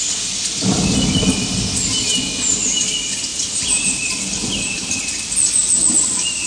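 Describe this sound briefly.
Rainforest soundscape.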